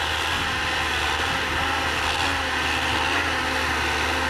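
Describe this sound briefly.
John Deere tractor's diesel engine running steadily under load while pulling a disc harrow through dry soil, gradually growing louder.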